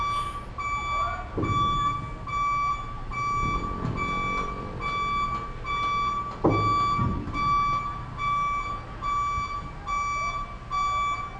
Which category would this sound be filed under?
Soundscapes > Other